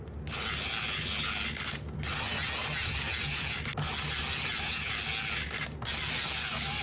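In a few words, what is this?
toy mechanism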